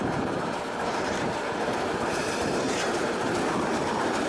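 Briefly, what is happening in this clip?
Diesel locomotive and passenger coaches at trackside.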